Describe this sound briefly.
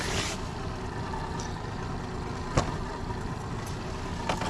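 Honda 30 hp four-stroke outboard running steadily under a small aluminium-hulled fishing boat.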